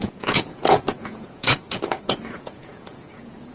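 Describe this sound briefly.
Crisp cracks and crunches in short clusters as a person bites into and chews a piece of baked clay pot coated with white chalk paste and clay-pot crumbs.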